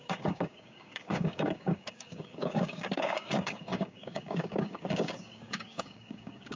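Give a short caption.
Handling noise.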